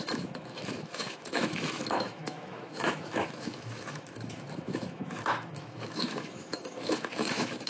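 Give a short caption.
Irregular sharp metallic clicks and clinks, a few of them ringing briefly, as copper winding wire is cut and pulled out of an electric motor's stator with hand tools.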